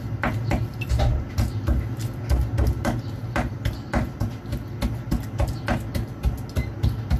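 A kitchen utensil tapping sharply against a dish over and over, about three to four taps a second, over a steady low hum.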